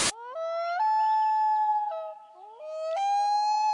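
A short burst of static noise, then a long, high pitched tone with overtones that holds a few steady notes, jumping between them and dipping briefly in the middle.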